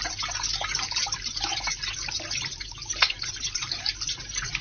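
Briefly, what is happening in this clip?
Running water splashing with many separate drips and plops, over a steady low hum.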